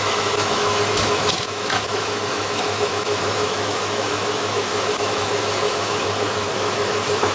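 Loud, steady whooshing of an electric motor-driven fan with a steady hum, cutting off suddenly near the end, with a few brief crackles about one and a half seconds in.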